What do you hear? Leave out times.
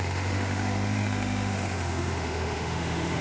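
Mahindra Arjun 555 DI tractor's four-cylinder diesel engine running steadily under load as it pulls a tine cultivator through tilled soil. The engine grows a little louder as the tractor passes close by.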